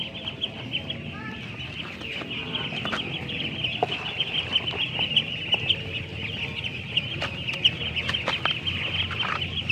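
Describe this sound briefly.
A flock of ducklings peeping continuously in a dense, high chorus, hungry and waiting to be fed. Occasional light knocks and scrapes of a wooden spatula on a plastic basin come through.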